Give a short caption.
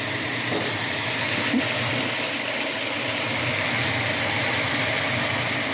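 Kitchen fan running steadily over bitter melon sizzling as it fries in a wok.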